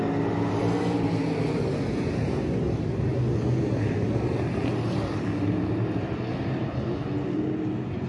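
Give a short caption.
A pack of IMCA stock cars racing on a dirt oval, their V8 engines running hard together. The pitch rises and falls again and again as the cars lift and accelerate through the turns and the field sweeps past.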